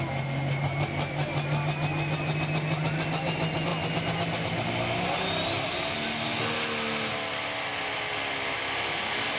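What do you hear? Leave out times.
Turbocharged diesel engine of a 10,000 lb pro stock pulling tractor at full throttle, dragging a weight-transfer sled.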